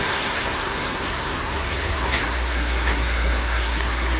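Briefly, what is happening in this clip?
Mercedes 500SEC's M117 five-litre V8 idling steadily with the hood open, freshly started after a valve cover gasket and camshaft oiler job.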